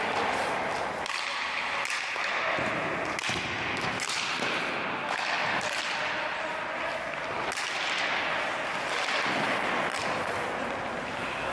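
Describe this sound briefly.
Ice hockey shots in a goalie drill.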